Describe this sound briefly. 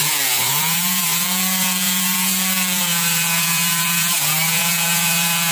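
Stihl two-stroke chainsaw running at high revs while cutting wood. Its pitch dips again and again as the chain bogs under load and climbs straight back.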